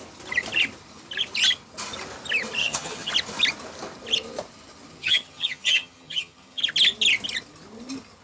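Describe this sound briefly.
A group of budgerigars chattering in their mating calls: dense, quick high chirps and warbles overlapping each other.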